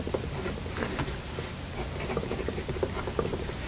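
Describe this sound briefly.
Lamy 2000 fountain pen's gold nib moving over paper as block letters are written: faint, short strokes one after another, with the slight feedback this nib gives.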